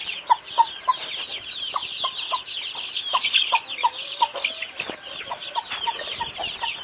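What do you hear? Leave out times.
A brood of chicks peeping continuously in dense, high-pitched chirps, with short lower clucking notes from young chickens scattered through it.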